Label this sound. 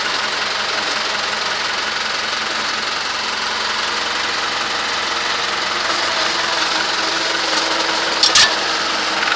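tractor engine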